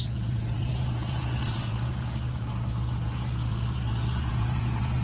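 Steady low mechanical hum, with one short, falling bird chirp just after the start.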